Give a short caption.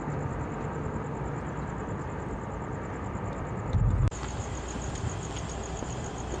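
Indistinct distant voices.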